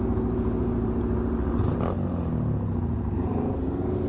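Small motorcycle engines running at low revs, with a short dip and rise in engine pitch about two seconds in.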